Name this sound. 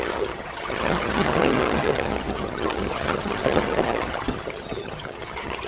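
sea waves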